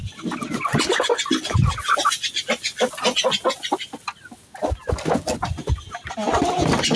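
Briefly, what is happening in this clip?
Chickens clucking and squawking as they pour out of their coop.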